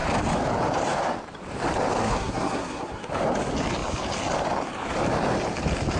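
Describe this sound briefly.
Skis scraping and carving on hard-packed snow through a series of short turns.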